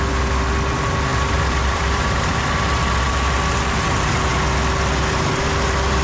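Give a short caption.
Heavy engine running steadily at constant speed, a low drone with a steady whine above it.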